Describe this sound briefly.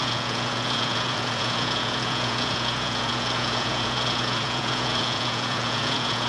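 Film projector running: a steady mechanical whir with a low hum and a thin high whine.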